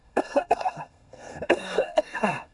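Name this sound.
cough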